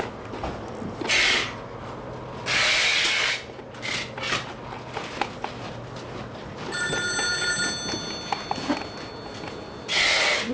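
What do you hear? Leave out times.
Knife blade scraping and cutting dried shark fin on a wooden board: a run of small scrapes and taps with a few louder rasping scrapes.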